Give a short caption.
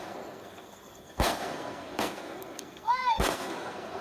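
Aerial fireworks shells bursting overhead.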